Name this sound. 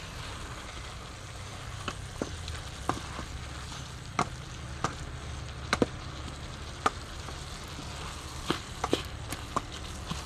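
cooking pot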